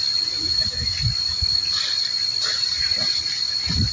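Steady high-pitched insect drone, one unbroken tone, over quiet rural background, with a few faint low knocks around three and a half seconds in.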